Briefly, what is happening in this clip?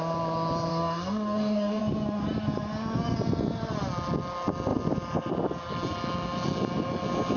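Zenoah 26cc two-stroke petrol engine of a radio-controlled racing boat running hard at speed, a steady buzz whose pitch steps up and down a few times.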